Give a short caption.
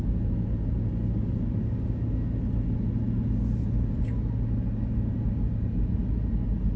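Steady road rumble and tyre noise heard from inside a car cruising on a concrete highway, with a low, even engine hum and three faint ticks.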